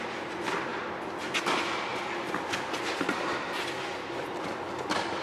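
Tennis rally: racket strikes on the ball and ball bounces on the court, a handful of sharp knocks roughly a second apart, over a steady droning background.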